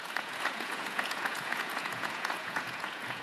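Audience applauding: a dense patter of many hands clapping that swells just after the start and fades toward the end.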